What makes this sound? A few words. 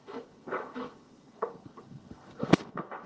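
cricket bat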